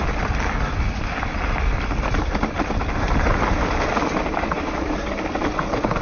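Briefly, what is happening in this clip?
Mountain bike descending a dirt singletrack: tyres running over dirt and dry leaves, and the bike rattling and knocking over bumps.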